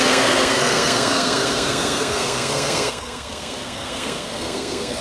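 Agricultural spraying drone's rotors buzzing steadily as it flies over the field. The sound drops suddenly to a quieter level about three seconds in.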